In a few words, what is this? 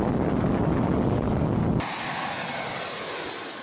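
jet airliner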